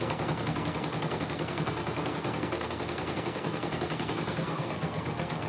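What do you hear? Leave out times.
CNY E900 embroidery machine stitching a design.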